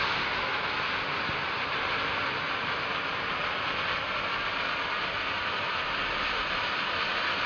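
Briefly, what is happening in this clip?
Nico Super Sprüher firework fountain spraying sparks with a steady hiss.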